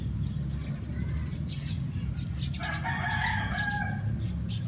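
A rooster crows once, a drawn-out call lasting about a second and a half, starting near the middle. Faint crunching clicks come from a cow chewing chopped jackfruit.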